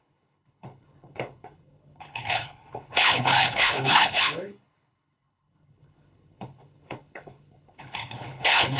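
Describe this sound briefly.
Hacksaw cutting new teeth into a saw plate, in five short bursts of rapid back-and-forth strokes, one tooth per burst. Between the cuts come a few light clicks as the guide jig is shifted along to the next tooth.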